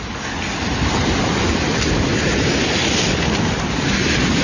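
Surf washing in over a pebble beach, swelling to its loudest near the end as a wave surges in, with wind buffeting the microphone.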